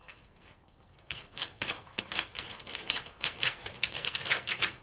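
A dog's claws scratching and scraping at a football frozen to icy paving: a quick, irregular run of clicks and scrapes starting about a second in.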